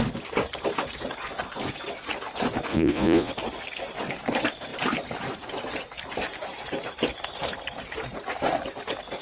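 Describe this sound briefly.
A group of black piglets eating at a trough: a steady run of small clicks and smacks.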